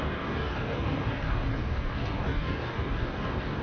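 Lockheed C-5M Super Galaxy's four General Electric F138 (CF6-80C2) turbofan engines running at taxi power: a loud, steady, deep rumble with a faint thin whine over it.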